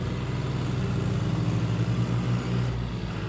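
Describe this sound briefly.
Farm tractor diesel engines running under load, their low engine note shifting up and down in pitch as they labour over a rough, rocky track.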